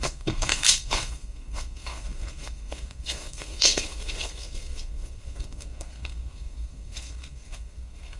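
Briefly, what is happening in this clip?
Thick slime being stretched, pressed and folded by hand, giving sticky tearing and crackling sounds.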